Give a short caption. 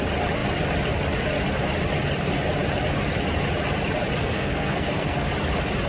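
Steady rushing noise with a low, even hum underneath, unchanging throughout, with no distinct events.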